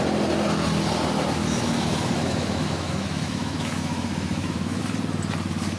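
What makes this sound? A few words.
vehicle engine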